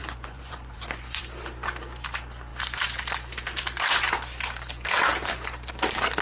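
Wrapper of a 2012 Topps Gypsy Queen baseball card pack crinkling and tearing as it is pulled from the box and ripped open, in a string of sharp crackles. The loudest crackles come about four and five seconds in.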